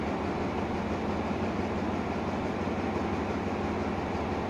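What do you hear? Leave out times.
Diesel engine of a standing express train's louvred power car running steadily: a constant low hum with mechanical noise above it.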